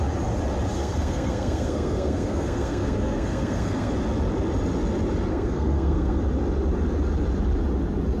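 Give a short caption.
Jet airliner's engines running on the runway: a loud, steady rumble with a hiss above it that does not let up.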